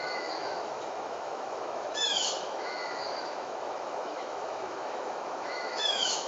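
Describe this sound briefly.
A bird calling repeatedly.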